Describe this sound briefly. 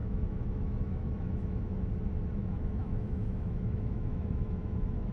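Steady cabin noise inside a Boeing 787-9 on approach: the low rush of airflow and engines, with a steady hum and a faint tone that slowly falls in pitch.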